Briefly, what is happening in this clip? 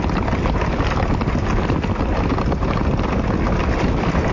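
Steady wind buffeting on the microphone of a camera carried on a moving mountain bike, with rapid, irregular rattling clicks from the rough trail.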